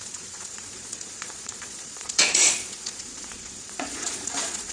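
Cooked rice being stirred and turned with a wooden spatula in a non-stick pan, with freshly added ghee sizzling in a steady hiss and small ticks of grains against the pan. A brief louder burst of noise comes about two and a half seconds in, and the stirring grows a little louder near the end.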